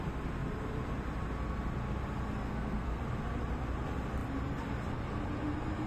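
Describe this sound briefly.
MTR M-Train metro car departing a station.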